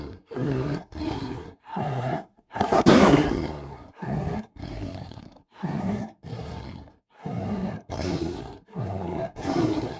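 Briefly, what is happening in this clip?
Big cat roaring.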